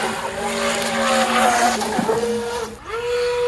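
Feilun FT012 RC speedboat's brushless motor whining at speed, with water hissing and spraying off the hull. The whine dips about two seconds in, then comes back as a steady whine that cuts off near the end.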